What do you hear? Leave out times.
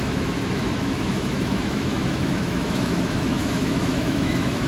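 Shopping cart rolling over a concrete store floor.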